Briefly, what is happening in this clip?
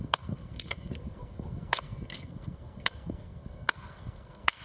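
Hatchet splitting small pieces of firewood into kindling on a wooden chopping block.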